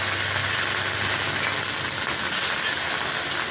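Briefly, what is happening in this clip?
Hidol, small fermented dried fish, sizzling as it fries in a little oil in a hot pan. A few faint ticks are heard over the steady sizzle.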